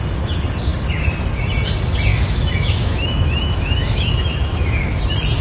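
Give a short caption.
Steady rush of a shallow woodland creek flowing over a riffle, with birds calling on top.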